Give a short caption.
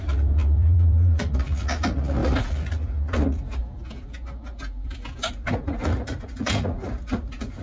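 Scattered sharp clicks, knocks and clunks of hand work on a VW Caddy van's front end as the front bumper is taken off.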